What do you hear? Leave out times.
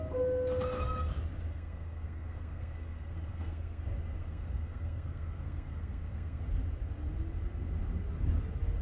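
New York City subway train standing in a station with a steady low rumble and a short hiss.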